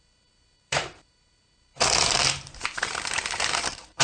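A deck of tarot cards shuffled by hand. A short shuffle comes about a second in, then a louder burst at two seconds, followed by about two seconds of steady rustling as the cards slide together.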